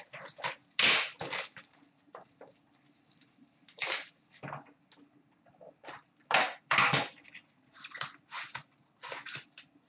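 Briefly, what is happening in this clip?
Hands opening a black metal card tin and handling its packaging on a glass counter.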